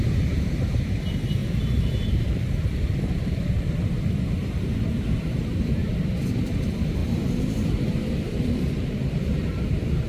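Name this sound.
traffic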